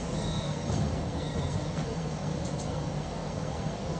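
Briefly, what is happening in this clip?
Steady electrical hum inside a standing ED78 electric multiple unit.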